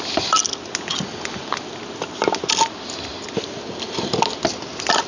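Split firewood logs being laid on stones to build a fire: a few scattered, irregular wooden knocks and clatters.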